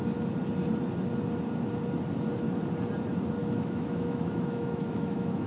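Steady cabin noise inside an Airbus A321-200 on approach with flaps extended: a dense, even rumble of airflow and engines with a faint steady hum tone running through it.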